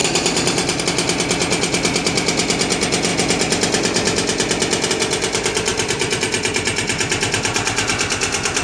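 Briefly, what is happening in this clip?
Hydraulic breaker on a Cat backhoe loader's arm hammering brick and concrete masonry in a rapid, steady run of blows. It stops briefly a few times and starts again.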